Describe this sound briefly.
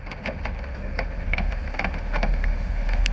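Land Rover Discovery 300 Tdi's 2.5-litre four-cylinder turbodiesel running low and steady as the 4x4 crawls through mud, with many sharp clicks and taps over it.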